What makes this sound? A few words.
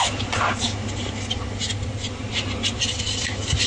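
thread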